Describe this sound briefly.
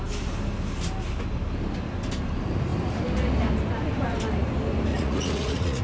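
Cabin sound of a NABI 40-foot suburban transit bus under way.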